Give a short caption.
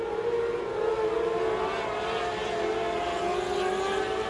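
A pack of mini sprint cars racing.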